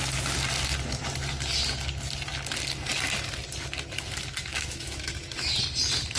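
Clear plastic parcel wrapping crinkling and rustling in irregular bursts as it is handled and cut open with small scissors.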